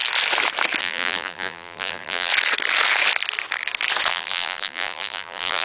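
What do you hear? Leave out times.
Close, irregular crinkling and rustling in several bursts, with small crackling clicks.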